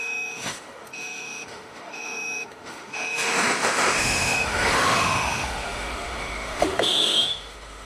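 A warning chime sounds three times, then the 2009 Subaru Forester's flat-four engine cranks and fires about three and a half seconds in. It runs loud for about three seconds, then settles to a steady, quieter idle. The quick start shows that replacing the aftermarket crankshaft position sensor with an OEM one has cured the crank no-start.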